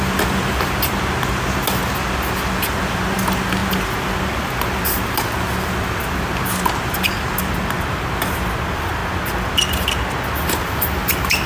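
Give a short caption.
Tennis ball struck by rackets in a baseline rally.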